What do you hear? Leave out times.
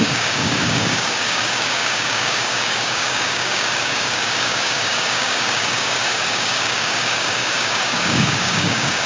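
Waterfall cascading down a steep rock face.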